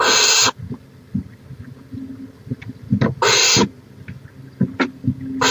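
Barn owls in a nest box giving three harsh, raspy hisses, each about half a second long and about two and a half seconds apart. This is the hissing 'snore' begging call typical of barn owl nestlings. Faint scratches and knocks come between the hisses.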